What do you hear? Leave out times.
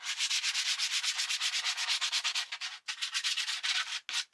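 Sandpaper rubbed by hand over a small block of scrap wood.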